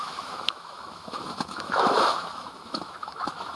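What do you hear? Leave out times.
Light rain pattering on the camera as scattered irregular ticks over a steady outdoor hiss.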